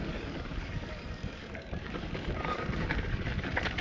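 Mountain bike riding fast down a dirt trail: a steady low rumble of tyres on dirt and wind on the microphone, with the bike rattling and clicking now and then over the bumps.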